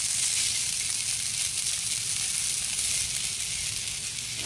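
Angus beef burger patty sizzling in its fat on a hot Blackstone flat-top griddle: a steady hiss.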